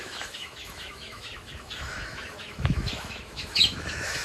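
Small birds chirping repeatedly, short high falling chirps. A brief low thump about two and a half seconds in.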